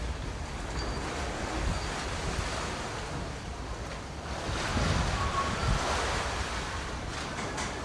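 Wind blowing over the camcorder microphone on the open deck of a ship at sea, a steady rushing noise with a low rumble that swells louder about four and a half seconds in.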